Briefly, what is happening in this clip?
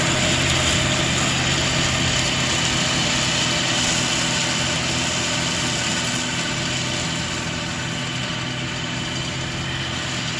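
John Deere 1025R compact tractor's three-cylinder diesel engine running steadily at working speed, driving the PTO flail mower through tall grass. The sound gradually fades as the tractor moves away.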